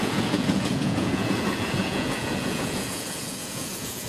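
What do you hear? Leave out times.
Double-stack intermodal container cars rolling past, their steel wheels clicking rhythmically over rail joints, with a faint high wheel squeal at times.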